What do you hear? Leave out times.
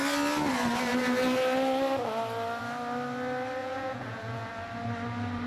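Hillclimb race car's engine accelerating hard at full throttle.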